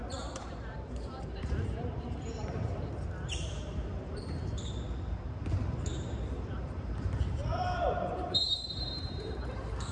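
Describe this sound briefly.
Indoor volleyball play in a large gymnasium: sharp slaps of the ball being struck and hitting the floor, with players shouting calls, all echoing in the hall.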